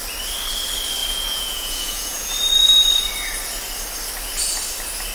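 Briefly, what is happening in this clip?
Bird calls.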